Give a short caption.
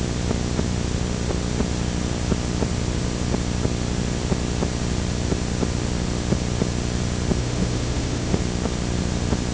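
Steady hiss and electrical hum with faint crackle and no other sound: noise on the audio track of an old videotape copy.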